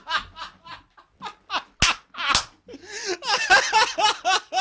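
A man laughing hard, in rapid breathy bursts of about four a second.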